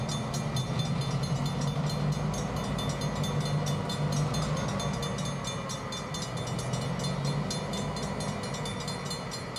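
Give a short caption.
Safetran mechanical crossing bells ringing with steady, rapid strokes at an active grade crossing. Under them, diesel switching locomotives rumble past, the engine sound swelling and easing as they move off.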